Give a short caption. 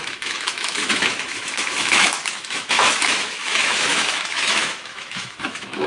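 Clear plastic bag crinkling and crackling as a boxed action figure is handled and pulled out of it. The crinkling goes on in uneven bursts, louder in places, with no pauses.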